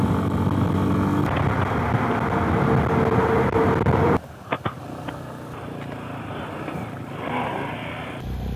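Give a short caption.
Motorcycle engine heard from the rider's helmet camera, with wind rush.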